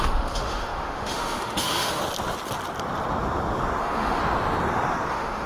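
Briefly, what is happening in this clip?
Surf washing on a shingle beach with wind on the microphone.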